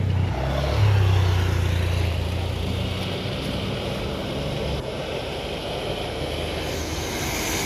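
Truck engine running close by, a low drone loudest about half a second in that gradually eases off.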